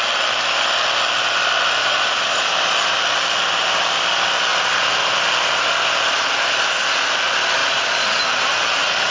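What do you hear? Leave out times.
Fiat F120 tractor's diesel engine running hard under load as it pulls a weight-transfer sled; a loud, steady drone with no let-up.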